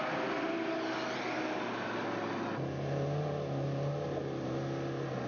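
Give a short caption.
Off-road 4x4 engines running and revving as the vehicles drive a muddy field track.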